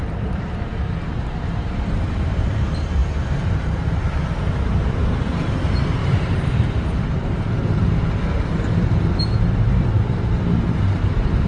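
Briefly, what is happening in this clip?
Low, steady rumble of a motor vehicle's engine running close by, growing gradually louder.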